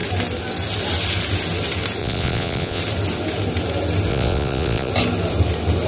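Corn dosa batter sizzling on a hot griddle while a steel ladle is swirled round it in circles, the ladle scraping and squeaking against the pan.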